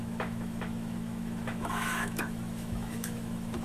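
Irregular light clicks and one short rustle about two seconds in, from hands working at the presser foot of a Brother 2340CV coverstitch machine and the fabric under it. The machine is not stitching. A steady low hum runs underneath.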